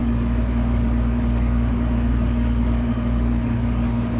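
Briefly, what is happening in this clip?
A steady low hum with a faint even hiss and no distinct events.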